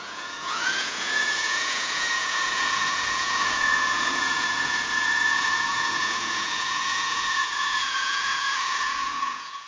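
Corded electric drill spinning a round scrub brush over foamy sofa upholstery: a steady motor whine that speeds up about half a second in, holds, dips slightly near the end and cuts off suddenly.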